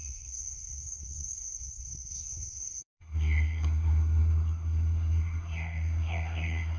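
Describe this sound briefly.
Outdoor forest ambience with a steady high-pitched insect drone and a few soft clicks.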